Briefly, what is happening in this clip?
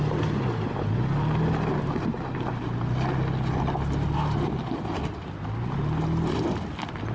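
Toyota Tacoma pickup's engine pulling slowly over loose rock, its pitch rising and falling several times as the throttle is worked. Tyres crunch and pop over stones, and wind buffets the microphone.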